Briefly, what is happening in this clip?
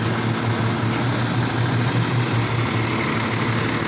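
Diesel engine of an automated garbage truck running steadily at idle, with a few short air-brake hisses.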